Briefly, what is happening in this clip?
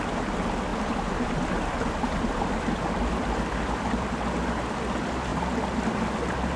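Mountain stream running over rocks: a steady, even rush of flowing water.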